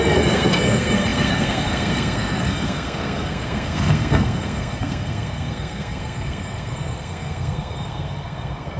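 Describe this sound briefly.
TasRail freight train rolling past, its wagon wheels running on the rails with a steady high-pitched squeal.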